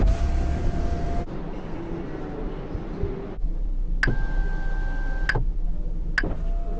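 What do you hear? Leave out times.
Power side window of a Zeekr 009 MPV running.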